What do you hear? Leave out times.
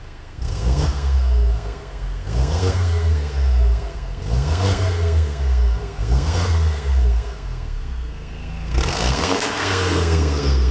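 Mercedes W204 C180 Coupe's four-cylinder engine free-revving at standstill through an Armytrix valvetronic exhaust: a series of short throttle blips.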